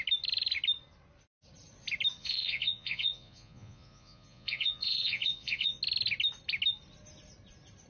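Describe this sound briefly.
Caged female prenjak calling.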